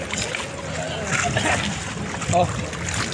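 Seawater splashing and lapping around swimmers and a bamboo raft, with people's voices calling out over it.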